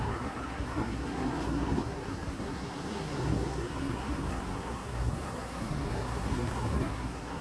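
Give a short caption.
Steady low rumble of engines and road traffic.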